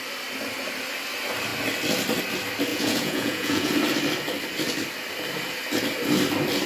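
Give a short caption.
Electric hand mixer running, its beaters whirring and rattling in a stainless steel bowl of cake batter.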